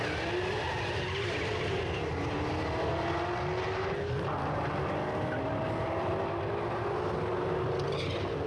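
Ford Mustang drag car launching hard with its rear tyres spinning, then its engine revving up and dropping back at each gearshift as it accelerates away down the strip.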